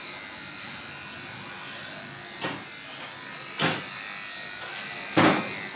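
Corded electric dog-grooming clippers buzzing steadily as they shave a shih tzu's coat. Three short, sudden louder noises cut in about two, three and a half and five seconds in, the last the loudest.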